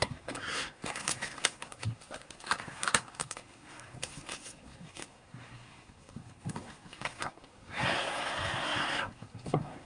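Paper and craft supplies handled on a desk: scattered light clicks and rustles, then one steady paper rasp lasting about a second and a half, about seven and a half seconds in.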